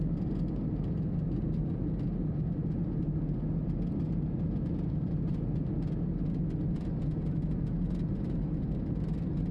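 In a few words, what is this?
jet engine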